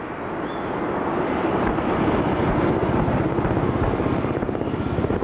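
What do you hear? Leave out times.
Military attack helicopter flying past, its turbine and rotor noise sliding down in pitch.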